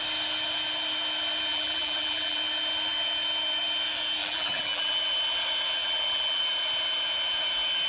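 Small electric inflator pump of the kind made for air mattresses and pool toys, running steadily with a high-pitched whine over a lower hum. It is blowing low-pressure, smoke-filled air into an ATV snorkel to find leaks.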